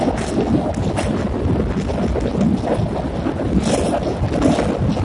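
Passenger train running across a steel truss rail bridge: a steady rumble of wheels on rails, with wind buffeting the microphone at the open door and a few short, sharp clanks.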